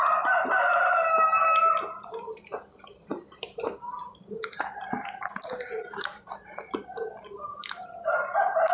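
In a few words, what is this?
rooster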